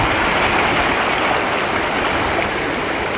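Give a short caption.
Small sea waves washing and lapping over shoreline rocks: a steady wash of water.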